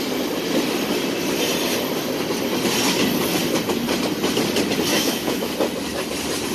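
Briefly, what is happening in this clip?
Freight cars of a mixed freight train rolling past close by: a steady rumble of steel wheels on rail, with clickety-clack from the wheels over rail joints.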